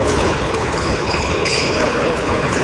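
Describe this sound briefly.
Badminton rally: sharp racket strikes on the shuttlecock and sneakers squeaking on the wooden court, over a steady background of crowd chatter.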